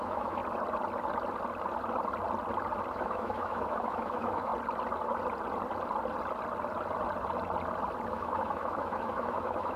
Water resonating in the pond's outlet pipe, Údolní, Praha, Czechia - Hydrophone recording of the water resonating in the outlet pipe
The same sound as above but recorded underwater with a hydrophone.
Praha, Česko